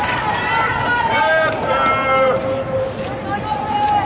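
High-pitched voices shouting calls across a large indoor sports hall, several of them drawn out and held on one pitch.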